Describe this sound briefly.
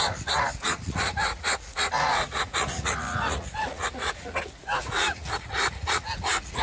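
Flock of domestic geese honking repeatedly, many calls overlapping, with a few louder drawn-out honks standing out.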